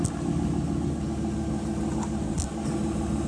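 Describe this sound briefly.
GMC Sierra 5.3-litre V8 running through an exhaust with 5-inch tips.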